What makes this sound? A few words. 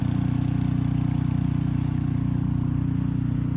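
engine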